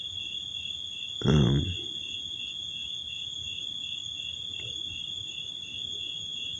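Crickets trilling steadily in the background: a constant high-pitched trill over an evenly pulsing chirp. A man's voice makes one brief wordless sound about one and a half seconds in.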